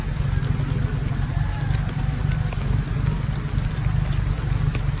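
Wind buffeting the microphone: a steady, low, fluttering rumble.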